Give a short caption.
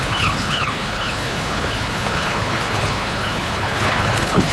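A motorboat under way on a river: water rushing and splashing along the hull over a steady low engine hum.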